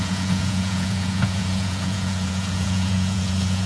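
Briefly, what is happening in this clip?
Kubota combine harvester's diesel engine running steadily as it harvests corn, a constant low drone with a hiss of machinery noise above it.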